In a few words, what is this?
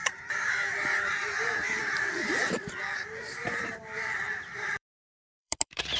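birds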